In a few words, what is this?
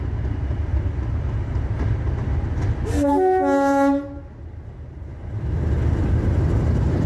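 diesel train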